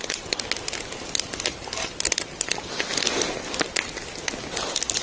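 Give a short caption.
Tea being poured in a steady stream from a titanium camping kettle into a metal mug.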